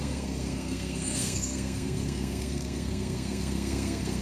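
A motor vehicle engine idling steadily, a low even hum.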